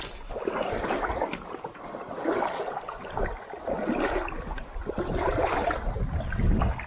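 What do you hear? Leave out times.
Legs wading through shallow creek water.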